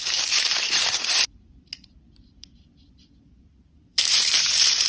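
A crinkly paper blind-bag wrapper being torn open and crumpled between fingers, loud crinkling for about a second and a half. A quiet lull with a few faint clicks follows, then loud crinkling starts again about four seconds in.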